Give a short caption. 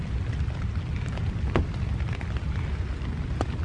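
Steady rain falling on leaves in woodland, with a few sharp drops standing out.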